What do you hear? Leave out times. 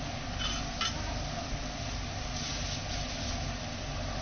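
Metal spatula scraping and chopping on a flat-top griddle with food sizzling.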